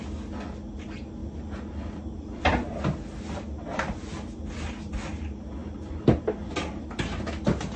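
Floor being cleaned with a long-handled floor-cleaning tool: repeated brushing strokes, a sharp knock about two and a half seconds in and several more knocks near the end, over a steady low hum.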